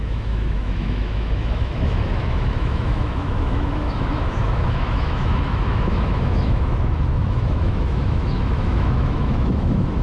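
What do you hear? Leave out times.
A car driving along a road, giving a steady, loud rumble of engine, tyre and wind noise with no change in pace.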